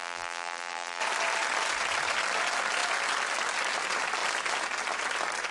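Audience applauding, the clapping slowly dying away and thinning into scattered claps near the end.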